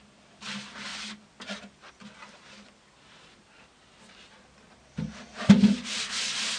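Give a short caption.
Small electric detail sander running with a steady motor whine while sanding old finish off a veneered wooden cabinet top.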